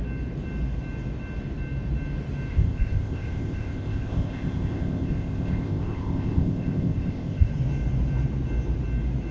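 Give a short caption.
BNSF double-stack intermodal freight train rolling past a grade crossing without sounding its horn.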